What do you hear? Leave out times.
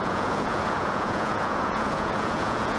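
Honda FourTrax ATV engine running steadily on the move, under a dense rush of wind and trail noise.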